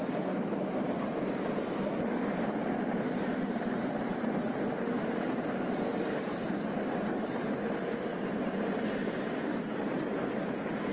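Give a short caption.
Maskeen M-21 tractor-mounted mini combine harvester running while it cuts and threshes rice: a steady, even mechanical din with no change in pace.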